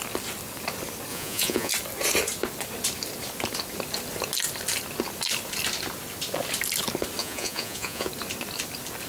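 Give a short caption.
Close-miked eating of braised pork knuckle: chewing with irregular sharp mouth clicks and smacks.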